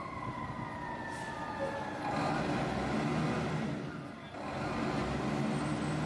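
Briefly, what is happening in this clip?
Fire engine sirens responding.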